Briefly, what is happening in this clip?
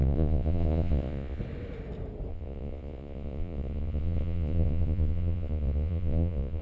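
Wind buffeting the microphone of a paraglider pilot's camera in flight.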